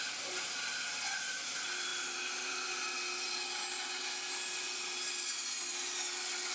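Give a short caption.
A 1919 band saw running and cutting a curved wooden chair part: the steady rasp of the blade through the wood over the machine's hum, with a faint steady tone that comes and goes during the cut.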